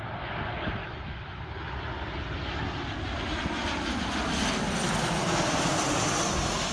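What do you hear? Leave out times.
Boeing 737-800 on short final passing low overhead.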